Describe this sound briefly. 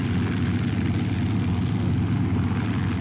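Propeller-driven WWII fighters' V12 piston engines running steadily at low power while taxiing in to park.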